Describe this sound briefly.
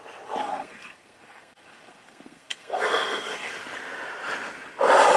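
A hunter's breathing in the adrenaline rush after shooting a bear.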